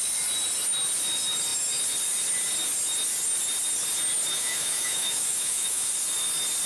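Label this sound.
angle grinder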